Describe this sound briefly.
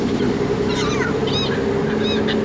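Gulls calling again and again, short sharp cries scattered through, over a low steady hum that slowly wavers in pitch.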